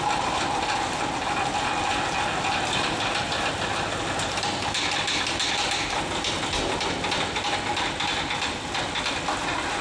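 Hand crank turning the corner elevators of a PlasmaCam CNC plasma cutting table, lowering the table: a steady run of small metallic clicks and rattle over a constant hum.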